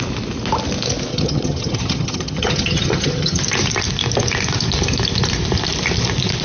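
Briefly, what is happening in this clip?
Potato patties sizzling in hot oil in a frying pan, with wooden spatula and fork clicking and scraping against the pan as the patties are turned.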